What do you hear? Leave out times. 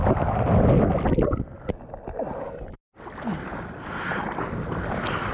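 Rushing, splashing whitewater and wave wash close to the microphone, mixed with wind buffeting the microphone.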